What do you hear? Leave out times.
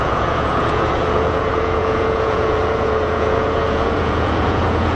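A CrossCountry HST's Class 43 diesel power car drawing into the station, its engine drone growing louder as it nears.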